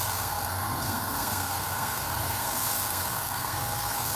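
Dosa batter sizzling on a hot pan with a steady hiss as it is spread out thin in circles with a ladle.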